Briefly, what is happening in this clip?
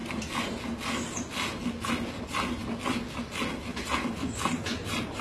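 Hand-milking a Holstein cow.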